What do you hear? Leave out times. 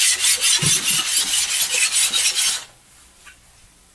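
Cast-iron sole of an Ohio No. 102 block plane lapped on 180-grit wet/dry sandpaper: quick back-and-forth rasping strokes.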